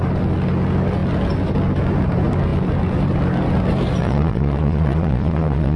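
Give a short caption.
Motorcycle engine running steadily at cruising speed with wind and road noise rushing over the microphone.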